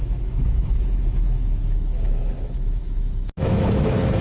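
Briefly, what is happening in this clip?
Low, steady rumble of a vehicle driving on a highway, heard from inside the cabin.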